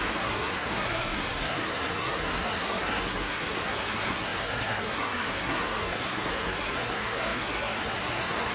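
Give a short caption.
River water rushing through a canyon: a steady, unbroken rush of noise.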